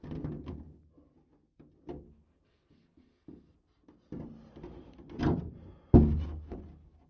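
Clear polycarbonate 1/10 short course truck body shell being handled and flexed on a towel, giving a series of hollow plastic thunks and knocks, the loudest just after six seconds in.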